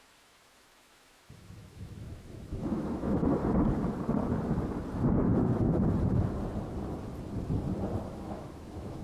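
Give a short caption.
A peal of thunder.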